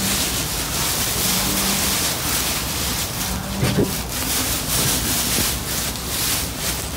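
Dry straw bedding rustling as a small dog roots and digs through it with its nose and paws, in a run of short scratchy crackles.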